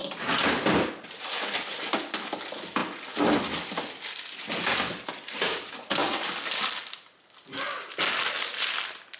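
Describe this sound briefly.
Plastic zip-top bag crinkling and rustling as it is handled in spells, with a few dull knocks among it, as of refrigerator drawers and door being moved.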